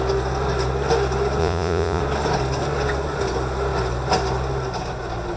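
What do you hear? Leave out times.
Kubota M6040SU tractor's diesel engine running steadily under load as its disc plow cuts through dry, cloddy soil, with scattered clicks and crunches of soil against the discs.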